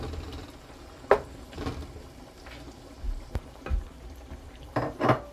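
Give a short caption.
Wooden spatula stirring chopped onion and tomato in a nonstick frying pan over a faint sizzle, with a few sharp knocks of the spatula against the pan.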